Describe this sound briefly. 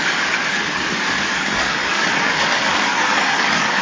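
Battery-powered Plarail toy trains running on plastic track.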